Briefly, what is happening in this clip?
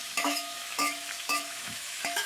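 Vegetables stir-frying in a steel wok.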